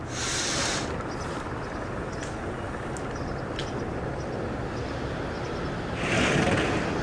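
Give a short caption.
Distant helicopter flying overhead, heard as a steady rumbling noise.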